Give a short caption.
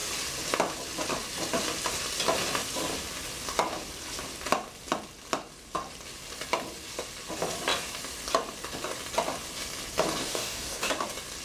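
Crumbled sausage sizzling as it browns in a stainless steel stockpot.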